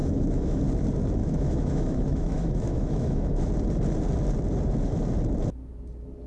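Steady road and rain noise heard from inside a car driving in heavy rain, cutting off suddenly about five and a half seconds in. A quieter room sound follows, with a single light click about a second later, as a knife and fork cut into a cake on a plate.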